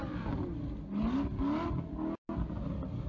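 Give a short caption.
A Ford GT's V8 and a Ferrari 458's V8 being revved in turn, in a string of quick throttle blips.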